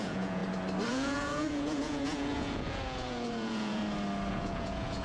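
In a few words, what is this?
ATV engine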